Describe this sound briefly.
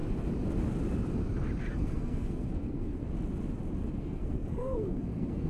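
Airflow buffeting the camera microphone during a tandem paraglider flight: a steady, loud, low rushing of wind.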